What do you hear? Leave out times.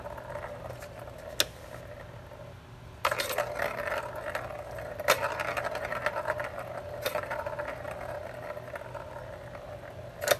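Plastic balls rolling round the circular tracks of a three-tier plastic ball-track cat toy, knocked into motion by a kitten's paw.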